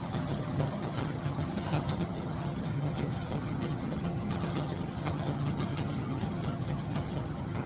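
Ballast train's empty hopper wagons rolling past: a steady rumble of steel wheels on the rails, with light clicks over the rail joints.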